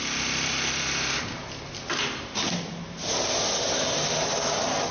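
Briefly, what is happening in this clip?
Automatic template sewing machine running at stitching speed: a dense, fast, steady mechanical drone of the needle drive and moving template carriage.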